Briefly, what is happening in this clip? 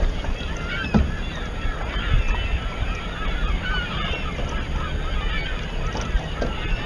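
Water gurgling and lapping along the hull of a Precision 18 sailboat under way, a constant stream of small bubbling chirps over a low wind rumble.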